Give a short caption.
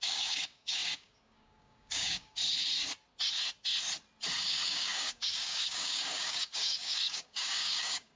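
Compressed air hissing from a pneumatic tool on a coiled air hose, worked at the excavator's hydraulic filter cover. It comes in a string of short bursts.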